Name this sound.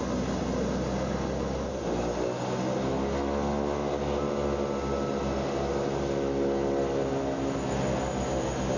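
turboprop engine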